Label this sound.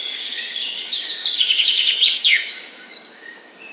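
frying food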